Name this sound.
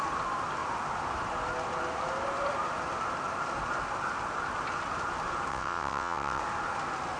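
siren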